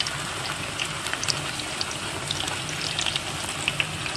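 Battered zucchini flowers deep-frying in hot oil: a steady sizzle dotted with many small crackling pops.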